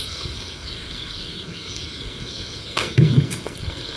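A traditional bow shot about three seconds in: the sharp snap of the string on release, then a fraction of a second later the arrow's impact at the target, the loudest sound.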